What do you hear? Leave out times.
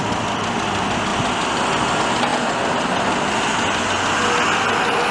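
1964 Lincoln Continental convertible's power top mechanism cycling.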